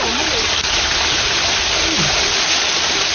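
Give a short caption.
A small waterfall splashing down a rock face into a stream pool: a steady rushing hiss of falling water.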